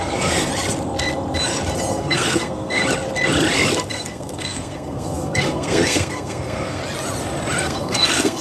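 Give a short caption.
Electric RC rock bouncer driven in short bursts of throttle: its motor and drivetrain whine, while the tyres and chassis clatter and knock repeatedly over rocks and dirt.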